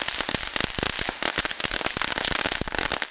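A Category 1 crackling ribbon (knetterlint), a strip of tiny firecrackers, going off: a fast, dense string of small pops and crackles.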